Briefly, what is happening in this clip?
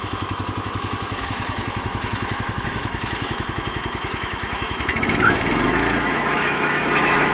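Timbery M100 band sawmill's 9 hp Subaru single-cylinder engine idling with an even chugging beat.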